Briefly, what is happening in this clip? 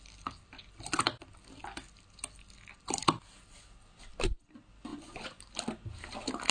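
Clear, pale green slime being poured out of a cup, spread, stretched and pressed by hand: irregular sticky clicks, crackles and wet squelches, with a few louder pops.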